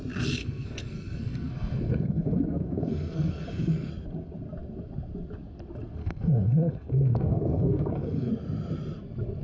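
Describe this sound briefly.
Scuba diver breathing through a regulator underwater.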